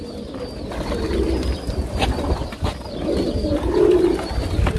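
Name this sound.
pigeon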